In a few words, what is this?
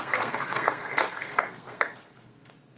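applause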